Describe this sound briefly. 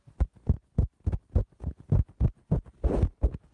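Ultrasonic cleaning pen working on a red wine stain in a shirt.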